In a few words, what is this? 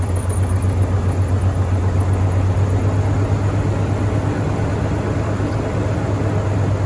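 truck engine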